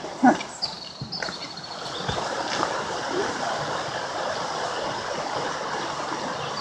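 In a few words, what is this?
river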